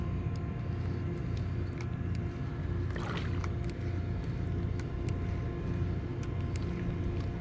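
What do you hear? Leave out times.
Steady low engine drone holding a constant pitch, with a few faint clicks on top.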